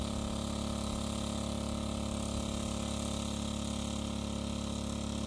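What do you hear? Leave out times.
Small engine-driven water pump running steadily, draining the pond.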